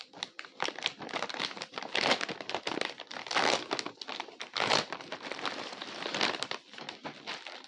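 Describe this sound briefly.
Plastic packaging crinkling and rustling in irregular bursts as it is handled and opened by hand.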